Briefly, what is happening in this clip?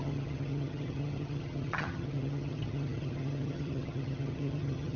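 Steady low hum of a running kitchen appliance.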